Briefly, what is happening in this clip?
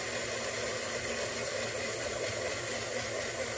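Personal bullet-style blender running steadily, its motor grinding mint and coriander into a green chutney paste.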